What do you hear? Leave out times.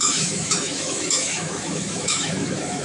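Metal ladle scraping and clinking irregularly against a stainless steel wok as carrots and meat are stir-fried, over a steady sizzle of frying.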